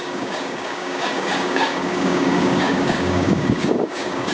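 Hand fish scaler scraping the scales off a red snapper in short repeated strokes, about two a second, over a steady background hum.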